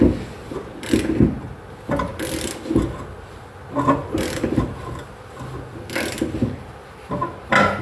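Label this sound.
wrench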